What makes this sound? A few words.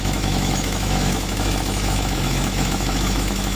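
chainsaw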